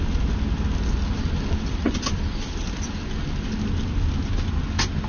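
Car driving on a wet road, heard from inside the cabin: a steady low rumble of engine and tyres. A few short sharp ticks come about two seconds in and again near the end.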